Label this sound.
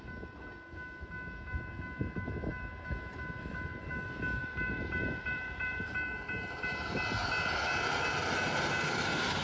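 freight train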